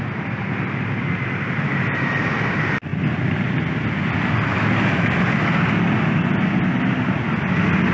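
Steady outdoor road-traffic noise from vehicles passing on the street, with a brief dropout about two and a half seconds in. It grows louder near the end.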